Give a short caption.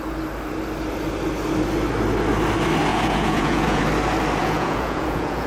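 Road traffic passing.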